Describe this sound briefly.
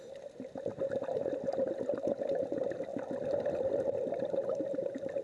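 Scuba breathing heard underwater.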